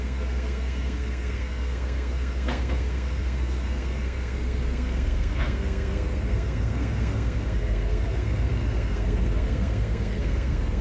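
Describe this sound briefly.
Scania E400 MMC biogas double-decker bus under way, heard from its upper deck: a steady low engine drone with a faint whine that rises and falls as the bus changes speed.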